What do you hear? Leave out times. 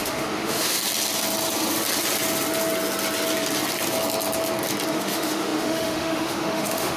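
Shark upright vacuum cleaner running over carpet: a steady motor whine over the rush of suction air, rising and falling as the head is pushed back and forth.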